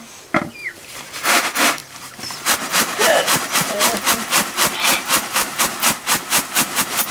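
Rapid, regular back-and-forth scraping strokes, about five a second, starting about two and a half seconds in after a few slower scrapes.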